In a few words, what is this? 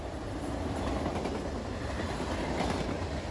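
freight train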